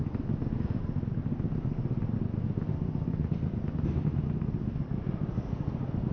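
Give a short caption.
Wheeled suitcases rolling over brick block paving, a steady rattling rumble of small wheels on the joints.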